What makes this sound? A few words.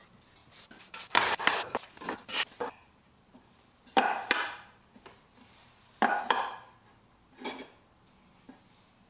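wooden boards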